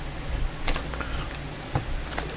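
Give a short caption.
Foil trading-card pack wrappers crinkling and tearing as packs are opened and handled, in irregular bursts.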